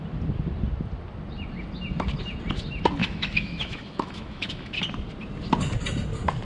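Tennis rally on a hard court: a string of sharp pops from the ball being struck by rackets and bouncing, the loudest about two and a half seconds in and about five and a half seconds in. Birds chirp in the background.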